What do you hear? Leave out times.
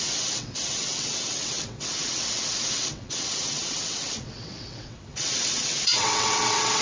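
Airbrush hissing in short bursts, on and off with the trigger.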